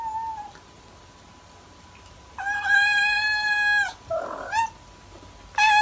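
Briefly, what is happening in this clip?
Domestic cat meowing.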